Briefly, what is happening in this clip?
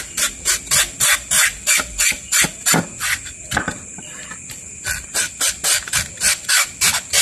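Knife scraping along a catfish's skin on a wooden cutting board.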